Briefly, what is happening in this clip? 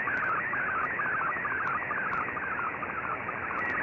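Slow-scan television (SSTV) picture signal received on shortwave through an Icom IC-R8600.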